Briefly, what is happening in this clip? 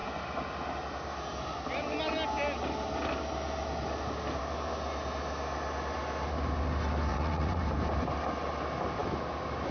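Tata Hitachi crawler excavator's diesel engine running under hydraulic load as the machine swings and digs its bucket into earth.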